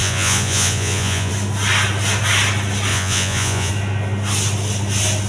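Quick, even rubbing strokes of scrubbing on a ceramic tile floor to lift cement and paint stains, over a steady low hum.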